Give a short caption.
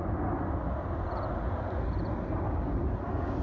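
Jet airliner taking off and climbing out.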